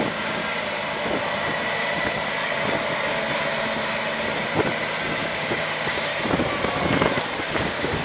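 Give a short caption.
Kenworth cabover truck's diesel engine running at low speed as it manoeuvres an oversize load, a steady low hum with occasional knocks and clunks.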